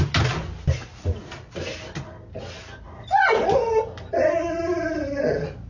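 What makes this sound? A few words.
dog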